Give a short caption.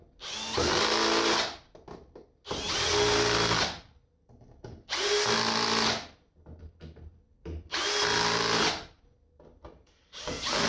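Cordless drill-driver driving small screws into a metal battery front panel in short runs.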